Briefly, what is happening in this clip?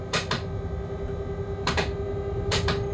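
Locomotive cab sound while running light over yard switches.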